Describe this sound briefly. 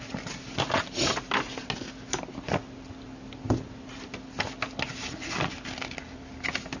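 Small paper stickers being peeled from a sticker sheet and pressed onto planner pages.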